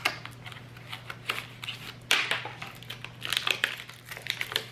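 Plastic packaging being handled and pulled open: irregular crinkling and crackling with sharp clicks as a clear plastic clamshell and the wrapping inside it are worked open, over a faint steady low hum.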